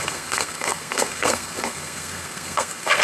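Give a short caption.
Fingers and nails working at a plastic loose-powder jar as its paper sifter seal is opened.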